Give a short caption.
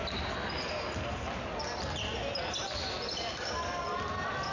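Basketball game sounds: sneakers squeaking on the hardwood floor, the ball bouncing and players calling out.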